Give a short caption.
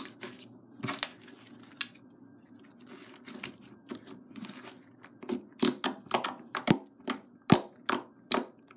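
Glow-in-the-dark slime being stretched, folded and pressed by hand, giving a long run of sharp, irregular sticky pops and clicks.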